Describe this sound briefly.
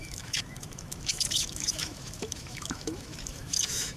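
Small wet handling sounds of raw fish being torn apart and cut by hand: scattered soft clicks and a few short crackly squelches.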